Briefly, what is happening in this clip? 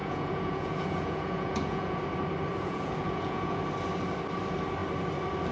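Stainless-steel rotary bottle turntable running.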